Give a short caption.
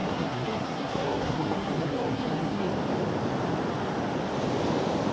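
Ocean surf breaking on a beach: a steady rushing wash of waves.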